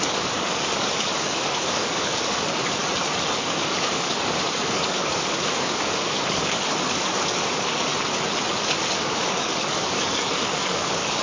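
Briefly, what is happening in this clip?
Steady rain falling, an even wash of many drops that holds at the same level throughout.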